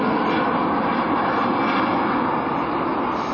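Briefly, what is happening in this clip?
Frontier Airlines Airbus A320 climbing out after takeoff, its twin jet engines making a loud, steady noise at full takeoff power that slowly fades as the plane climbs away.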